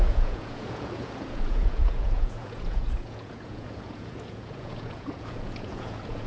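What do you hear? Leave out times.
Calm sea washing and lapping among the rocks of a narrow gully, swelling and easing. Gusts of wind buffet the microphone several times.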